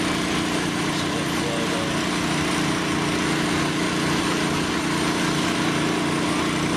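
Small engine-driven water pump running steadily at a constant speed, a continuous even drone.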